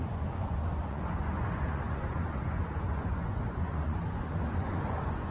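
Steady outdoor background noise with a low rumble, even throughout, with no distinct events.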